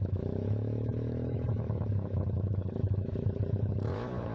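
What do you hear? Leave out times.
Motorcycle engines with aftermarket stainless free-flow exhausts, heard one after another, each giving the loose, chopping exhaust beat called a 'helicopter' sound. The first idles steadily.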